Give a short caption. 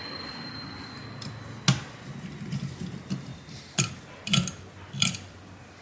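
Clicks and light knocks of a screwdriver and plastic fan parts being handled while fans are fitted to a graphics card's cooler.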